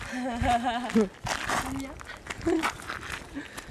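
A woman's voice making drawn-out, wavering playful vocal sounds without clear words, with some rustling between them.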